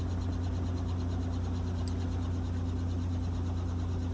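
Helicopter running steadily: a loud, even drone of rotor and engine.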